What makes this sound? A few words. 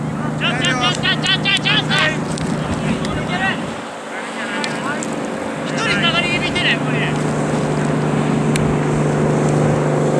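engine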